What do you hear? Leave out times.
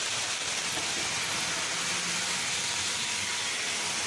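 Model locomotives running on a model railroad layout: a steady rolling hiss of wheels on track, with a faint thin steady whine.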